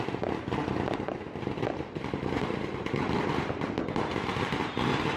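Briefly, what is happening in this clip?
Fireworks going off in the street: a dense, unbroken run of small bangs and crackling, with one sharper, louder bang late on.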